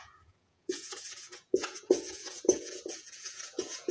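Marker pen writing on a whiteboard: a run of short, faint strokes starting about a second in as words are written out.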